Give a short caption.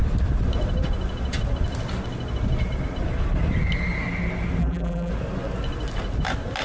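Sharp metal clicks from a shotgun being handled after cleaning and oiling: a few light clicks early.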